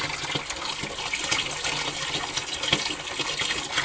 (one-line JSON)
{"title": "madonna del lago, water source fountain", "date": "2009-07-15 10:34:00", "description": "a water fountain providing water from a natural water source\nsoundmap international: social ambiences/ listen to the people in & outdoor topographic field recordings", "latitude": "44.12", "longitude": "7.99", "altitude": "1025", "timezone": "Europe/Berlin"}